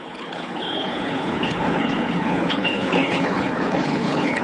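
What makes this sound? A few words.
chime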